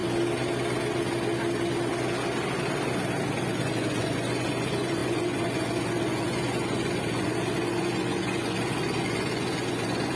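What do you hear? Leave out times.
The engine of a sand-dredging pump boat runs steadily and loudly without a break, along with water gushing from the pump's discharge pipe into the river.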